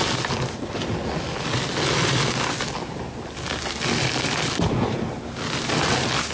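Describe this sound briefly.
Loose powdered gym chalk being squeezed and stirred with the fingers.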